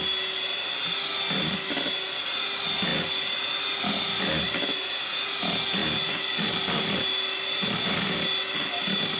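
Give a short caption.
Electric hand mixer running steadily with a high whine, its beaters churning through whipped cream and chocolate condensed milk in a plastic tub.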